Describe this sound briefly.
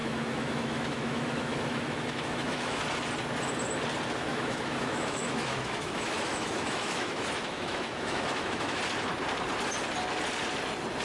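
Running sound heard inside the cabin of a 1997 Isuzu KC-LV380N city bus: its Isuzu diesel engine pulling under way over steady road and body noise.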